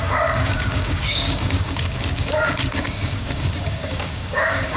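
Ripe tomato being grated on a small handheld metal grater into a bowl: repeated wet scraping strokes of the flesh across the grater blades. A few short calls sound in the background.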